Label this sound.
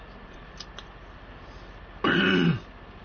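throat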